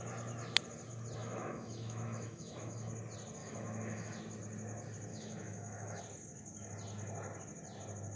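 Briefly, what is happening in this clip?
Insects trilling steadily, one high continuous trill.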